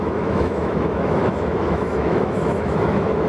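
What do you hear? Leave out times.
Metro train running through a tunnel, heard from inside the passenger car: a loud, steady rumble of wheels on rail with a constant hum and faint rail clicks.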